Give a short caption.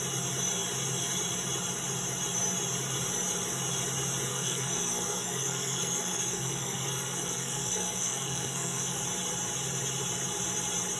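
KitchenAid stand mixer motor running steadily, its wire whisk beating instant coffee, sugar and hot water into a thick whipped cream.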